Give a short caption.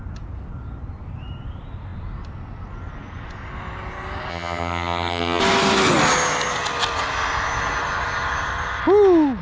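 Arrma Limitless RC speed-run car on 8S power making a full-speed pass of about 122 mph.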